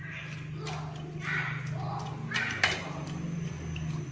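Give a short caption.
Utensils clinking and scraping against a stainless steel pot as boiled chicken feet are stirred and scooped, in frequent sharp clicks.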